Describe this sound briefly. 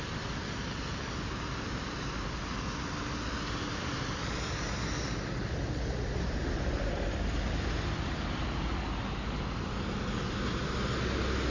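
Road traffic going by over a steady wash of noise.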